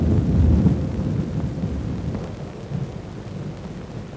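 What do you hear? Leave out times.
Rolling thunder over steady rain on an old film soundtrack.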